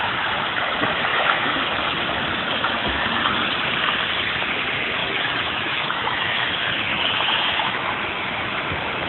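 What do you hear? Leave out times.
Steady rushing of moving water in an outdoor swimming pool, with a few faint knocks.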